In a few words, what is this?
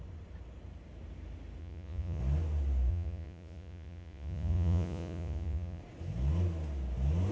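car engine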